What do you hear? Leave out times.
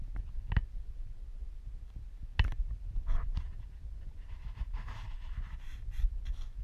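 Handling noise from a camera held right against a hand.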